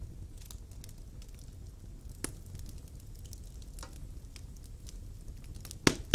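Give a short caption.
Wood fire burning in a fireplace: a low steady rumble with irregular crackling and scattered sharp pops from the logs, a few loud ones coming in quick pairs.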